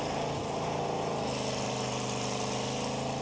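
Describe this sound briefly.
Combine harvester's engine running loud and steady, heard close up from inside its cab, its pitch sagging and coming back up several times.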